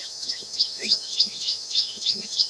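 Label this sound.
bird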